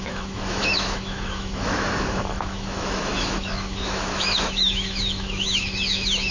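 Small birds chirping faintly in the background: a short call about half a second in, then a quick run of twittering chirps in the second half, over soft outdoor ambience.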